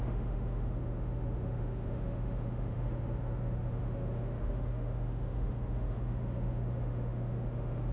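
Sportfishing charter boat's inboard engines running steadily, a low even drone with a hiss over it.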